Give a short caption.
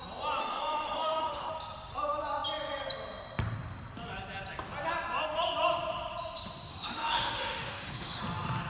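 Basketball game play on a hardwood gym floor: the ball bouncing and players calling out to each other, echoing in the hall.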